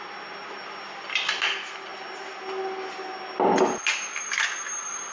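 Kitchen handling sounds: a couple of light clicks, then a louder knock about three and a half seconds in as a glass oil bottle is set down on the counter, followed by clicks as an egg is cracked into a frying pan. A faint steady high whine sits underneath.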